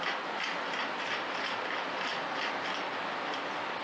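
Hand crank of a homemade cast-aluminium Gingery dividing head being turned, its mechanism clicking about three times a second over a steady hiss.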